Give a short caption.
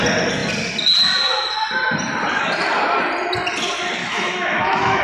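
A basketball bouncing on a hardwood gym floor during play, with indistinct voices of players and spectators echoing around a large gymnasium.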